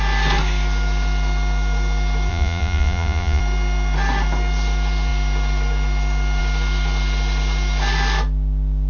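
Dymo LabelWriter thermal label printer feeding out two shipping labels, a steady whirring run with a brief louder pulse partway through, stopping near the end.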